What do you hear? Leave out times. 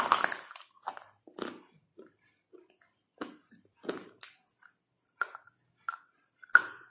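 Close-up biting and chewing of a hard, chalky white stick: irregular crisp cracks and crunches with wet mouth sounds between them.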